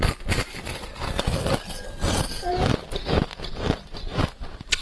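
Thin ice being bitten and chewed close to the microphone: a dense run of crisp crunches and crackles as the ice shell snaps and is ground between the teeth.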